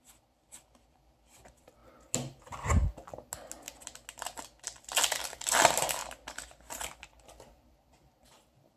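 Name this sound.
booster pack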